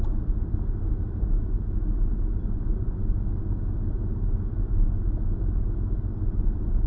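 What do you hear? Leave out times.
Car driving on a gravel road, heard from inside the cabin: a steady low rumble of engine and tyres on gravel.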